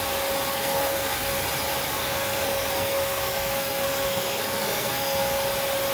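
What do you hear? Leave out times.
Prolux X8 Elite backpack vacuum cleaner running steadily: a constant motor whine at one pitch over the rush of air.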